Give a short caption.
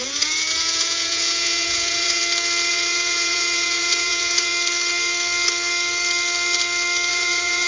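Wonderchef Nutri-blend Smart mixer grinder's motor grinding dry spices such as bay leaves into powder, with a high whine and a hiss of grinding.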